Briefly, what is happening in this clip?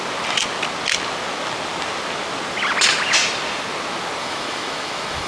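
BSA Spitfire break-barrel air rifle being worked open and shut before a shot: one sharp click.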